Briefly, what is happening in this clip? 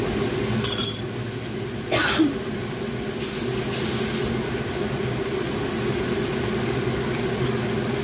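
Eggplant simmering in garlic and oyster sauce in a nonstick wok, a steady bubbling of the sauce.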